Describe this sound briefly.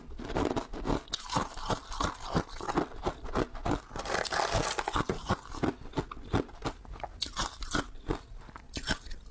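Close-miked crunching of ice being bitten and chewed: dense, irregular cracks.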